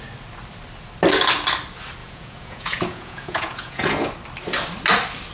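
A few scattered knocks, scrapes and light splashes, the loudest about one and a half seconds in, as a sump pump on its white PVC discharge pipe is handled down into a flooded pit.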